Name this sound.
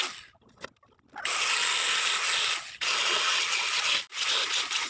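angle grinder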